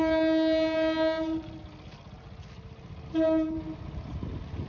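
Electric train's horn sounding two blasts: a long one of about a second and a half, then a short one about three seconds in, a single steady note over a low rumble.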